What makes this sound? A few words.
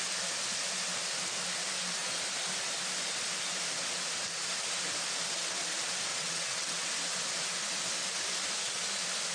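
waterfall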